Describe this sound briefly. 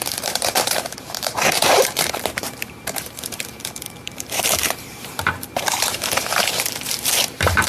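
Plastic and foam packaging crinkling and tearing in irregular bursts as it is cut open with small scissors and pulled off.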